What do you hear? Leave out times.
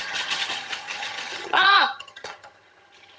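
Plastic parcel packaging crinkling and crackling as it is handled and torn open.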